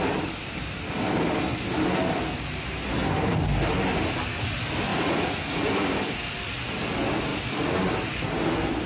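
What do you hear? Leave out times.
Plate-loaded gym machine being worked through quick repetitions, its carriage running on bearings along the steel guide rails.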